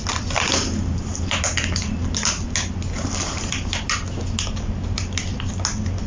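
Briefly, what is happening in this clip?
Small plastic packaging handled by hand: light, irregular crinkles and clicks.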